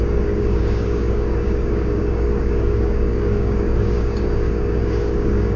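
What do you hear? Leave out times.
A steady low hum with several even tones, unchanging throughout, with a few faint light ticks over it.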